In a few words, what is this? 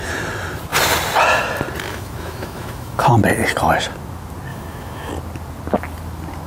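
human breathing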